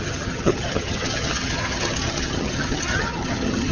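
Street ambience in a pedestrian lane: faint voices of passers-by over a steady low rumble, with a single short knock under a second in.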